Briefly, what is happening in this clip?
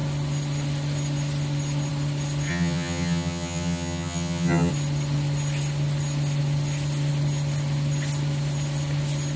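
Single-pass inkjet label printer and its conveyor belt running continuously: a steady low machine hum.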